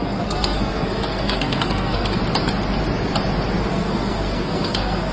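Typing on a computer keyboard: irregular light key clicks over a steady background hiss and low hum.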